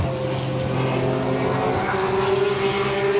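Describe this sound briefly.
Race car engines passing through a corner one after another, the engine note gliding up and down as each car goes by, with loudness swelling and easing several times over the steady din of other cars on the circuit.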